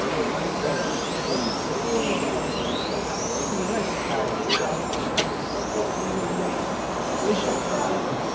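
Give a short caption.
Electric RC touring cars' 17.5-turn brushless motors whining around the track, many high whines rising and falling in pitch as the cars accelerate and brake, over a steady background noise with a thin steady tone.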